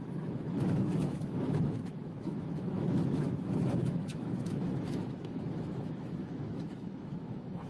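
Inside a car driving through a storm: a low rumble of tyres and wind that swells and fades in gusts, with scattered sharp ticks of rain striking the car.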